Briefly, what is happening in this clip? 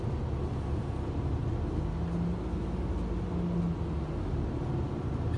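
Steady low rumble of a city transit bus running, heard from inside the passenger cabin.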